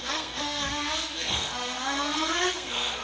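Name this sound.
nitro RC engine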